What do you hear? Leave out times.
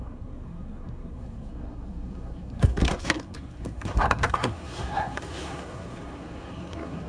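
A car's electric power window is lowered.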